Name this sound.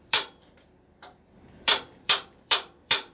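hammer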